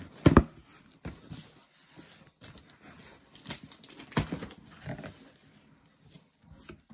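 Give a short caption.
A cardboard shipping box being handled and opened: irregular knocks and scrapes.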